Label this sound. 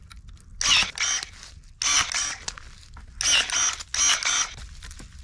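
pruning shears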